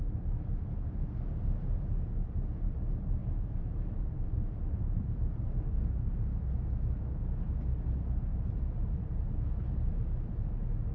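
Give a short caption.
Small workboat's engine running steadily as a low, even rumble, with some wind on the microphone.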